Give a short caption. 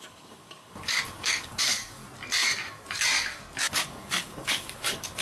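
Metal pepper mill being twisted to grind pepper.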